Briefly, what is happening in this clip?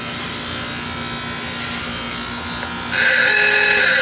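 Electric hair clippers buzzing steadily as they cut hair.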